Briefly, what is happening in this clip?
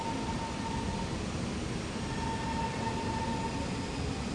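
Kawasaki Heavy Industries C151 metro train (GTO-VVVF variant) pulling into the platform and braking to a stop.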